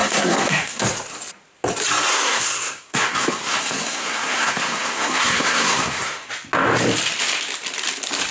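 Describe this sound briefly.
Packaging being unpacked by hand: a cardboard box and a clear plastic bag crinkling, rustling and crunching, with frequent sharp crackles.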